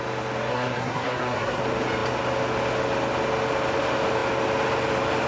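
Steady mechanical drone of an aircraft fuel tanker truck running, a low hum with two steady higher tones over an even rushing noise.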